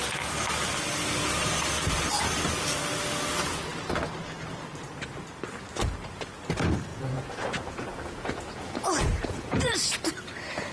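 Volkswagen Passat engine running, switched off about three and a half seconds in, followed by several car-door thumps as the doors open and shut.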